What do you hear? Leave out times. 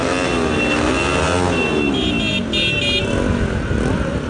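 Motorcycles running in a group on the road while riders shout and whoop.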